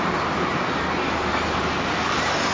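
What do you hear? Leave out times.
Heavy diesel trucks driving past one after another.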